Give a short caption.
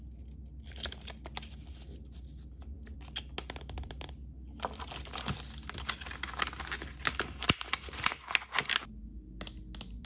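Plastic wrapping of an L.O.L. Surprise toy ball being peeled and torn open by hand, crinkling and crackling in irregular spells.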